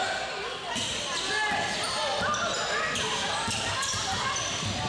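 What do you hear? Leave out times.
Basketball bouncing on a hardwood gym floor during play, with brief high squeaks, amid many overlapping, indistinct voices of players and spectators, echoing in a large hall.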